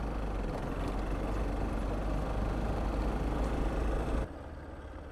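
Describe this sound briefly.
Vehicle engine running on the move.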